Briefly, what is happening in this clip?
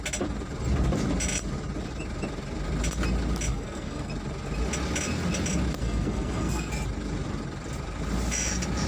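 A vehicle driven over a rough, rutted dirt track, heard from on board.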